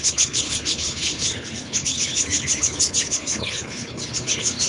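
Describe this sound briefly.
Budgerigars chattering: a fast, continuous run of short high chirps from many birds.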